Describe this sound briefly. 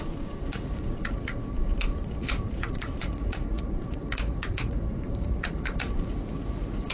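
Quick, irregular light clicks and taps in uneven runs, from small metal pieces (a gold ring and a silver cylinder) handled in white cotton gloves close to the microphone. A faint steady hum runs underneath.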